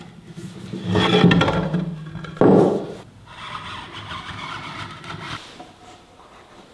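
A metal marking tool scraping along the edge of a wooden board as a scribe line is cut, with a single sharp knock about two and a half seconds in, then a second, softer scraping stretch.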